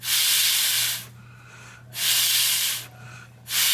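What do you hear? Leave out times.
Breath blown through a plastic drinking straw to spin up a top made of neodymium magnet spheres. A few long breathy blasts come first.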